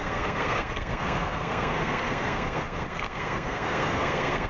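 Hurricane Matthew's wind gusting at hurricane force with driving rain, as a steady rushing noise with wind buffeting the microphone.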